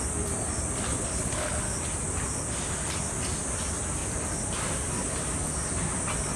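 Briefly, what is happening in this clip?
Steady high-pitched insect drone, unbroken throughout, with a few faint soft clicks.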